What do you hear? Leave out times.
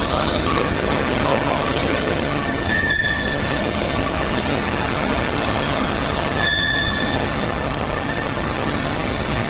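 Passenger train rolling slowly over curved station track, its wheels squealing in short high notes at several pitches over a steady low rumble of running noise.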